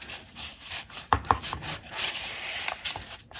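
Paper rustling and sliding as a card is tucked into a paper envelope pocket in a junk journal, with two sharp ticks of card against paper a little under one and a half seconds in.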